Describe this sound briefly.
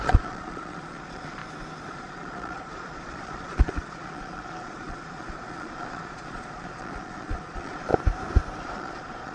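Inflatable towable tube bouncing over the water behind a towboat.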